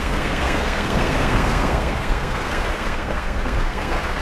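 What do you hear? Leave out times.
Small waves splashing and washing over jetty rocks, with wind buffeting the microphone.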